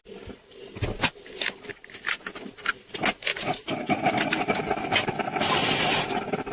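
Eggs being cracked into a ceramic bowl: a series of sharp taps and cracks of shell against the rim, then the shells being pulled apart. A short hiss comes about five and a half seconds in.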